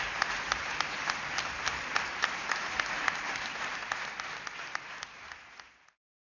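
Crowd applauding, with one nearby pair of hands clapping steadily about three times a second over the rest. The applause fades and cuts off to silence about six seconds in.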